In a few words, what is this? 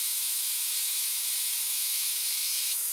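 belt grinder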